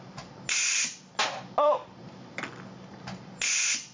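Pneumatic ping-pong-ball launcher firing two short blasts of compressed air, each starting sharply, about three seconds apart, with a few light clicks between them.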